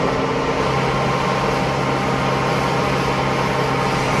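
Steady low engine hum of construction machinery, running evenly without change.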